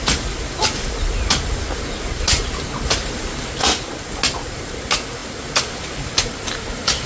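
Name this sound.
hoe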